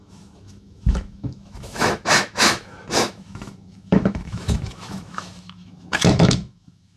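Plastic housing parts of a Parkside X20V battery pack clicking and knocking together as they are handled and pulled apart: a string of separate taps and clacks, the loudest a double knock shortly after five and a half seconds in.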